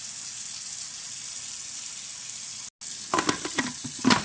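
Sliced peppers and onions sizzling in a hot pot, a steady hiss. After a brief break about three seconds in, a few sharp knocks and clatters of cookware.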